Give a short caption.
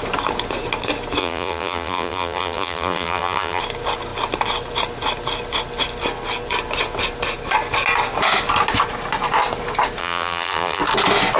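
Hand assembly of a plastic robot kit: a screwdriver turning small metal screws, with scattered clicks, taps and rattles of screws and plastic parts being handled. A faint steady hum runs underneath.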